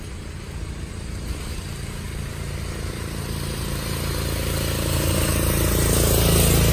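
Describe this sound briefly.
A motor vehicle passing.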